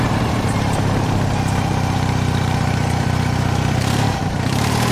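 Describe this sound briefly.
Racing lawn mower's 16 hp Briggs & Stratton opposed-twin engine running under load as the mower is driven, on a freshly replaced ignition coil that cured its earlier popping and skipping.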